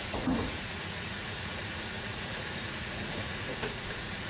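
Sliced sweet peppers, carrots and onions sizzling steadily as they sauté in butter in a stainless steel pan, with a single light knock about half a second in.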